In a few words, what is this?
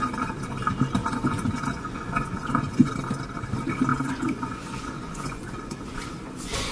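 running water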